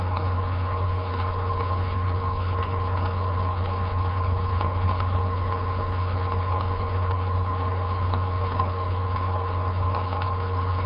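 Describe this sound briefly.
Steady low hum with several fainter steady tones above it, and faint computer mouse clicks now and then as lines are drawn in Paint.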